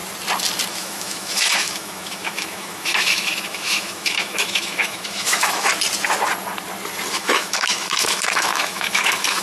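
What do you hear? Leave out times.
Thin plastic film crinkling and crackling in irregular bursts, with scattered small clicks, as goggle tear-offs, a lens's protective film and the plastic lens and frame are handled.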